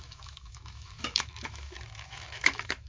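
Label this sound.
pump motor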